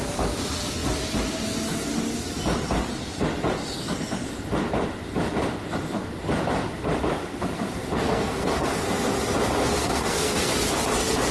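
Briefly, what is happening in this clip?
Keihan 6000 series electric train pulling out of the platform: its traction motors whine, rising steadily in pitch.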